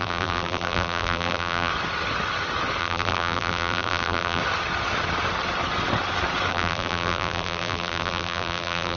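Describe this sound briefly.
Yamaha R15 V3's single-cylinder 155 cc engine accelerating at full throttle.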